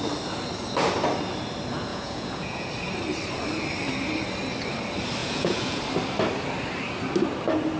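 Car assembly line machinery: a steady hiss and hum with a high whine, and sharp metallic knocks, one loud clank about half a second in and several more in the second half.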